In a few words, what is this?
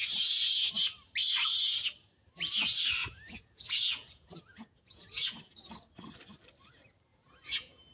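monkey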